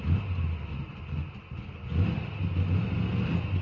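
A motor vehicle engine revving in repeated surges, rising and dropping about once a second.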